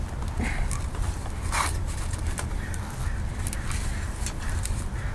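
Scattered small clicks and knocks of a shift cable end and its retaining clip being worked onto a short shifter box, with one sharper click about two seconds in. A steady low rumble runs underneath.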